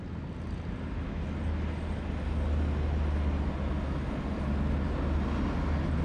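Road traffic fading in: a steady wash of passing vehicles under the low engine rumble of a passing bus, strongest about halfway through.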